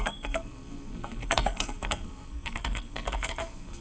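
Typing on a computer keyboard: three quick runs of keystrokes, over a steady low hum.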